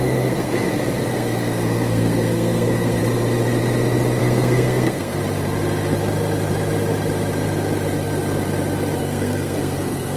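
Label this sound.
motorcycle engine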